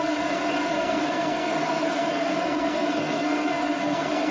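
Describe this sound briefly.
Dog blow-dryer running steadily, a constant whirring hum that neither rises nor falls.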